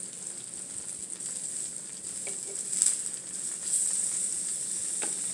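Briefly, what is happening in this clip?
Small rounds of pancake batter sizzling on a hot flat griddle.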